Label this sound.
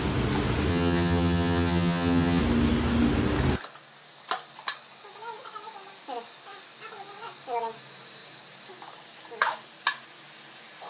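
hum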